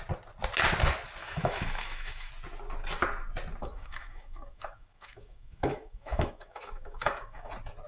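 Cardboard trading-card hobby box being taken off a stack and opened by hand: knocks and taps with rustling and sliding of the lid and packaging, the loudest knock about a second in.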